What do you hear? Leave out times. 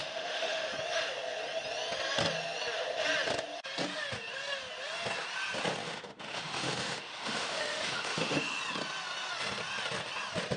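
Electric drill with a mixing rod running, stirring green colourant into damp sand in a plastic tub.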